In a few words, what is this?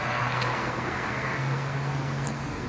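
hummingbird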